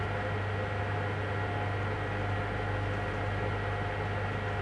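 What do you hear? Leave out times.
Steady electrical hum and running noise inside the cab of an electric train moving along the track, with several held tones over an even rumble.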